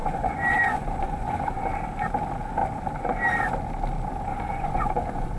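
Riding noise of a mountain bike picked up by an action camera: a steady muffled drone with scattered light rattling clicks, and two short high chirps, one about a second in and one past the middle.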